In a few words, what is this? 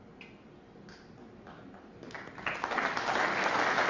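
audience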